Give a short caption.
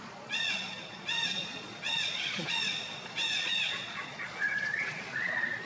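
An animal's high-pitched calls.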